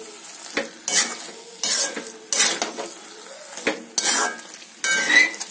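Slotted metal spatula stirring a thick cabbage and potato curry in a metal kadai, scraping the pan in repeated strokes about once a second, with a low sizzle between strokes.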